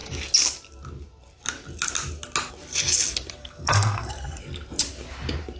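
Cooked blue crab legs being bitten and picked apart by hand and chewed: irregular crackles and clicks of shell, with a louder crack about three and a half seconds in.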